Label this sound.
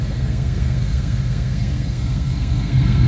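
car engine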